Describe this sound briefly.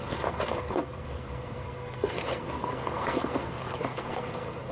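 Scattered small clicks, taps and plastic-bag rustles as bagged steel tool-post parts are handled and a lever handle is set down on a towel, over a faint steady hum.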